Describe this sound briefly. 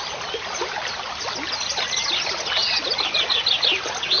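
Steady trickle of running water, like a small stream.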